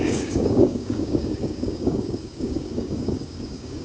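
Wind buffeting the microphone: a low, uneven rumble, with a brief rustle near the start.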